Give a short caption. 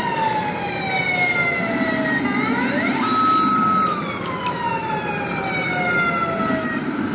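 Siren sound from the sound module of an MN D90 1/16 RC Defender, wailing in cycles that rise quickly, hold.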